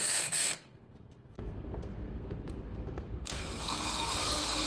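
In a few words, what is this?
cordless drill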